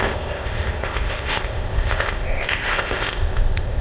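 Steady high-pitched drone of insects in summer woods, with a low rumble underneath. A couple of brief clicks are heard, a small one just after the start and a sharper one about two-thirds through.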